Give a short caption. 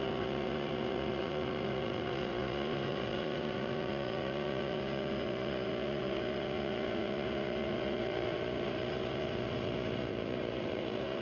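Small motorcycle engine running steadily at cruising speed, heard close up from a camera mounted on the bike. Its pitch drifts slowly.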